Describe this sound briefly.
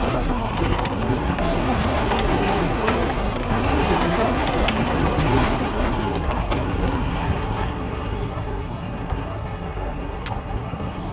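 Volkswagen Beetle's air-cooled flat-four engine, heard from inside the cabin. A few faint clicks come first.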